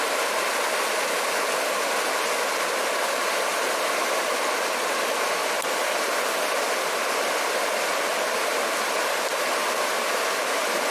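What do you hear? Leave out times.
River water rushing and splashing over rocks in a shallow cascade, a steady, unbroken sound.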